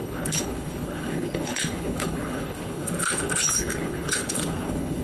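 Light clicks and clinks of a small lamp's metal bulb socket and cord being handled and pushed through a plastic base, about eight scattered taps with a quick cluster a little past halfway.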